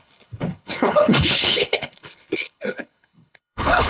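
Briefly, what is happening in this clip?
A few scattered short sounds.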